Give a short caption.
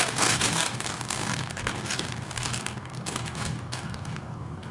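Thin clear plastic wrapper around instant-noodle seasoning packets crinkling as it is handled and pulled open.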